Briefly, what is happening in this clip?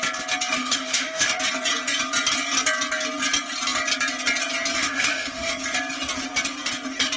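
Many large cowbells worn by a herd of cattle clanging and ringing continuously, a dense jangle of overlapping strikes as the animals jostle and move.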